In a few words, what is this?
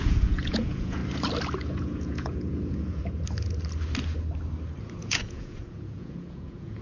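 trolling motor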